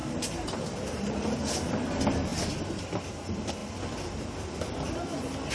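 Cabin noise inside a moving vehicle: a steady low rumble of engine and road, with scattered rattles and clicks and muffled voices in the background.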